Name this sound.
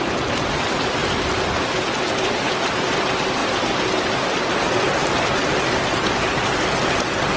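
rain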